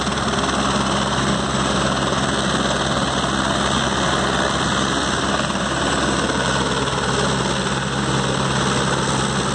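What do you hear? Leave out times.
A helicopter's engine and rotor running steadily as it lifts off the road into a low hover and moves off.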